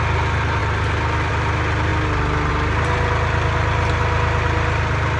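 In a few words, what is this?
tractor engine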